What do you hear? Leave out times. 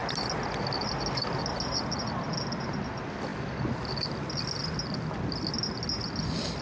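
Rushing wind and tyre noise from a bicycle being ridden.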